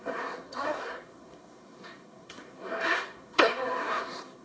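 A utensil scraping against a saucepan as melted chocolate is emptied from it into a fondue pot, in several short strokes. There is a single sharp knock of metal a little past halfway through, the loudest sound.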